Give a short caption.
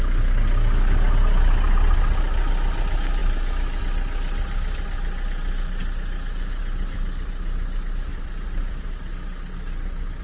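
A car passes close by on the road.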